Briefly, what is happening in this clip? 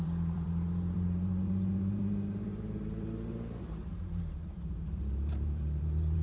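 Car engine heard from inside the cabin, its pitch rising and falling as the car speeds up and slows.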